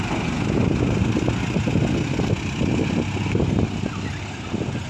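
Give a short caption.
Six-wheel dump truck's diesel engine running.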